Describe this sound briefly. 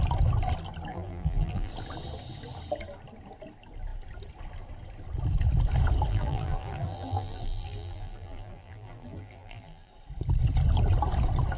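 A scuba diver breathing underwater through an open-circuit regulator.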